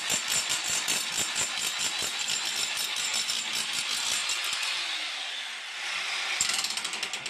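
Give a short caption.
A corded 7.5 kg electric demolition hammer chisels concrete off a brick wall with rapid, continuous blows.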